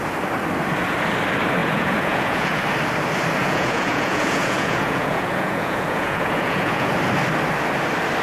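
Steady rushing noise that swells and eases every few seconds.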